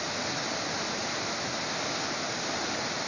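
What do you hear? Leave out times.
Waterfall pouring over rock ledges into a pool, a steady rush of falling and churning water that holds an even level throughout.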